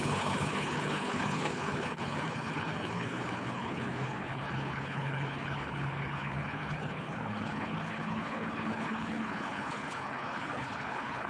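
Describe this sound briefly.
A motor vehicle engine running, its pitch shifting up and down.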